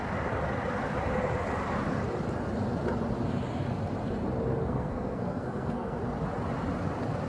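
Steady hum of vehicle and traffic noise, an even rumble with no distinct events.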